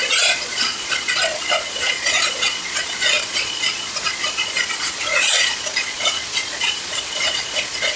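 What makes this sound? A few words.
clicks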